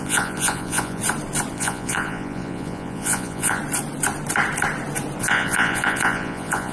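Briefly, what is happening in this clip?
Chef's knife mincing garlic on a wooden cutting board.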